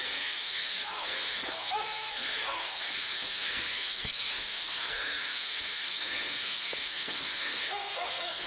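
Steady rustling hiss of someone running through brush and undergrowth, with hounds barking faintly in the distance a few times, the barks picking up near the end.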